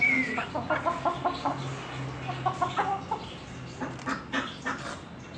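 Chickens clucking in short repeated calls, opened by a brief high call that falls in pitch. A few sharp clicks come near the end.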